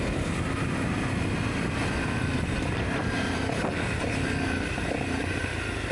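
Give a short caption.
Honda CRF250L's single-cylinder four-stroke engine running under way.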